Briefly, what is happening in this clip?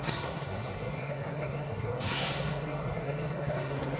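Diesel switcher locomotive engines running steadily as the locomotives roll slowly closer, growing gradually louder.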